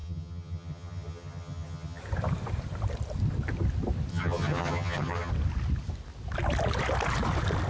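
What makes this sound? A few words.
kayak paddle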